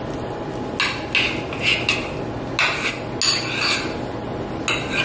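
Spoon stirring guacamole in a small bowl, clinking sharply against the bowl several times at uneven intervals, with soft scraping and squelching in between.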